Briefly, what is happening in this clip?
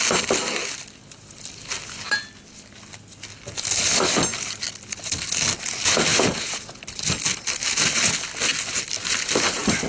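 A large kitchen knife chopping a head of cabbage on a wooden cutting board: irregular sharp cuts and knocks on the board with crisp crunching of the leaves.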